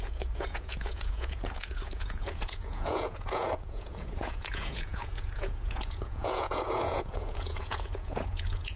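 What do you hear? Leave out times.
Close-miked eating: steady chewing and crunching of a filled flatbread and glass noodles, with many small wet clicks. There are three louder slurps of noodles.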